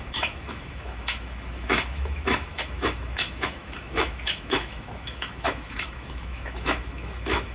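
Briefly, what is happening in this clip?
Metal spoon and chopsticks clinking against a ceramic rice bowl and plates while eating.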